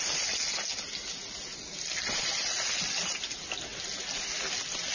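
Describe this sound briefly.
Sliced onions and chopped aromatics sizzling in hot oil in a pan.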